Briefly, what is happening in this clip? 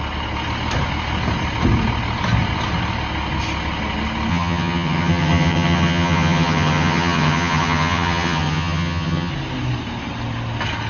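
Diesel Autocar WXLL garbage truck with a McNeilus Autoreach side loader running.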